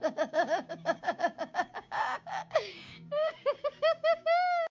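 A woman laughing hard in rapid high-pitched bursts, with a breathy gasp midway. It ends in a longer squeal that cuts off abruptly.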